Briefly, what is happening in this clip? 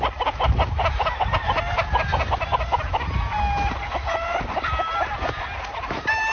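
Many gamecock roosters crowing and clucking, with calls overlapping one another throughout.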